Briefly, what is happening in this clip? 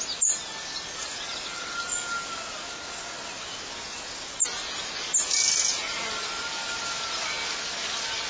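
Nature ambience of birds chirping over a steady hiss.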